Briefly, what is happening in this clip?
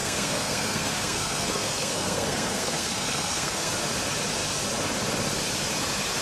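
Twin-turbine rescue helicopter idling on the ground with its rotor turning: a steady turbine whine and rush with a faint steady tone.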